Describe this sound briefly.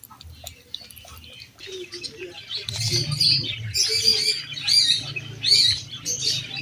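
A kitten lapping milk with faint quick ticks.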